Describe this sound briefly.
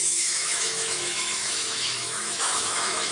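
A steady hissing noise from running machinery, with no clear strokes or impacts.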